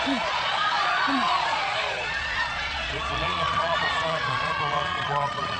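Spectators yelling and cheering runners on during a women's 400 m race, many voices overlapping. One low voice calls out about once a second at the start.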